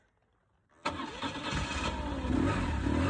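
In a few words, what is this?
motorcycle engine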